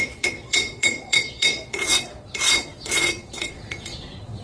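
Steel wire slag brush striking and scrubbing stick-weld beads on a thick steel block, knocking the slag off 7018 welds. About a dozen sharp metallic clinks, two or three a second, each with a short ring, and a couple of longer scrapes past the middle. It stops shortly before the end.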